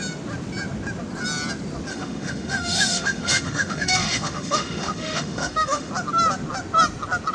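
Canada geese honking, a few calls at first, then several a second from about two and a half seconds in, over the steady rush of a fast-flowing river.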